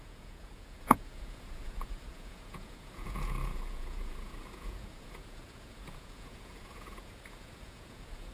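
Small knocks and clicks of fishing tackle being handled in a canoe on calm water, with one sharp click about half a second in and a brief soft rustle a few seconds later.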